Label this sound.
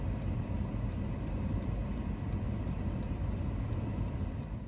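truck engine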